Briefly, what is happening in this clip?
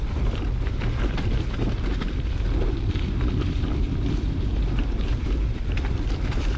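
Wind buffeting the microphone of a camera on a mountain bike riding fast down a dirt track, under a steady low rumble of the tyres on the ground. Frequent short rattles and clicks from the bike run through it.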